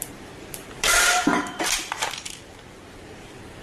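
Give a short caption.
A series of toy gun shots with sharp metallic clangs and clattering, each hit ringing briefly.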